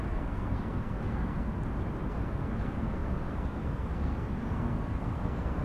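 Outdoor ambience: a steady low rumble of wind buffeting the camera microphone.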